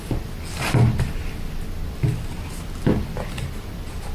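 A few soft knocks of sneakers being handled and set down on a wooden table: the loudest about a second in, another about three seconds in.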